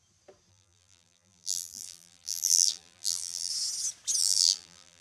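Baby long-tailed macaque screaming: four shrill bursts in quick succession, starting about one and a half seconds in.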